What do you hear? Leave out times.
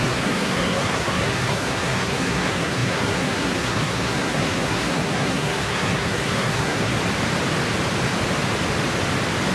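Small waterfall: water pouring steadily over a low weir and rocks, an even rushing that does not change.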